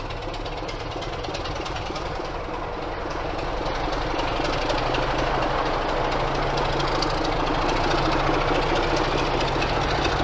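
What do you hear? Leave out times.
Diesel locomotive engine running steadily, growing gradually louder, with a low hum under a rough mechanical clatter.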